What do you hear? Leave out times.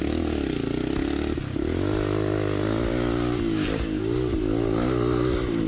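Kawasaki KLX 140L dirt bike's single-cylinder four-stroke engine pulling under load, its pitch rising and falling repeatedly with the throttle.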